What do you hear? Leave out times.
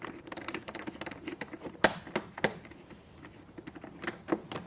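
Rapid small clicks and rattles of a black twist-lock shoulder rest post on a Balanced Body Studio Reformer carriage being unscrewed by hand.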